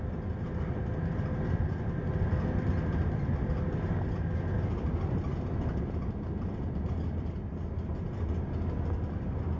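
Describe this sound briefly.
Volvo B7TL double-decker bus cruising at speed, heard from inside: the steady hum of its 7-litre six-cylinder engine and drivetrain under road and tyre noise, with a faint whine that comes and goes.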